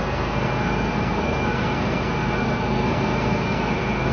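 Fire truck's engine and water pump running steadily to feed its roof-mounted water cannon, a dense rushing noise with a steady high whine over it.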